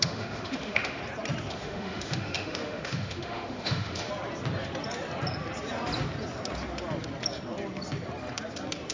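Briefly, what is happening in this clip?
Teams slapping and clasping hands in a post-game handshake line: many irregular hand slaps and low thuds over the chatter of several voices.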